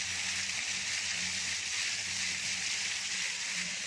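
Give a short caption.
Water gushing hard from an irrigation pump set's discharge pipe: a steady dense rushing splash, with a steady low hum underneath.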